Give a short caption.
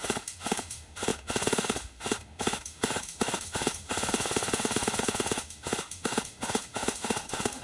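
Tan SCAR-style airsoft rifle firing in rapid full-auto bursts with short pauses between them.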